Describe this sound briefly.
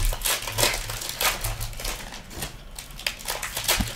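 Hockey card pack wrappers crinkling and tearing as packs are opened, with the cards rustling as they are handled.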